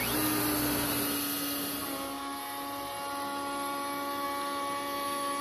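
An X-Carve CNC router's DeWalt 611 spindle running steadily as it carves plywood, a whine made of several steady tones.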